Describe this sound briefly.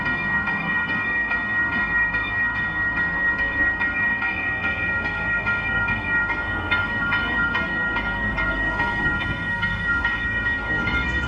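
Railway level-crossing warning bells ringing steadily as a train approaches.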